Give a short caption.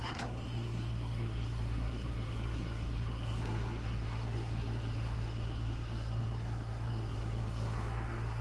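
Heavy diesel engine running steadily with an even low note.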